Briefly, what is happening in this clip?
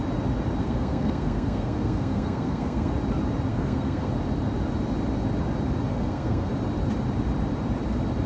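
Steady cabin noise inside a jet airliner on approach: an even low rumble of airflow and engines, with a faint steady high tone above it.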